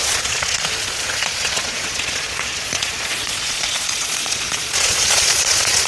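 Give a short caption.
Lamb liver, heart and potato pieces frying on a hot iron saj, sizzling with many small pops.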